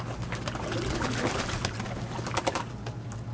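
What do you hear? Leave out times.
Old German Owl pigeons cooing while others bathe in a shallow tub of water, splashing and flapping their wings.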